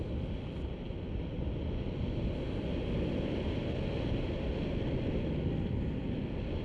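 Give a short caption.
Rushing wind buffeting the camera microphone on a paraglider in flight.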